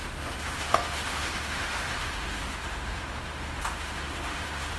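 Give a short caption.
Steady hiss of heavy rain falling outside, with a couple of faint ticks.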